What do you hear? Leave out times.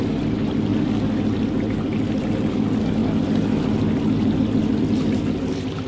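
A boat engine running steadily with a low hum, with water sloshing around the hull.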